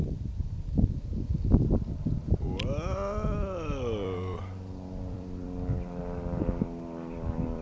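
Radio-controlled model airplane's motor: its pitch rises and falls once, about two and a half seconds in, as the plane swings close overhead, then it holds a steady drone.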